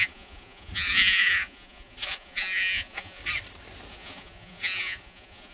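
Mongoose giving about eight short, high-pitched defensive calls at irregular intervals while cornered by lionesses.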